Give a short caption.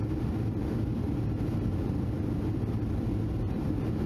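Steady in-flight cabin drone of a Boeing 737-500, heard from a seat over the wing: the CFM56-3 turbofan engines and the rush of air along the fuselage, a deep, even noise with a few faint steady hums on top.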